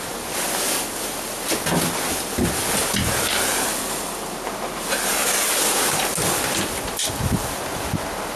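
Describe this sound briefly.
Scattered light knocks and clicks, about half a dozen sharp ones spread over the stretch, over a low hiss.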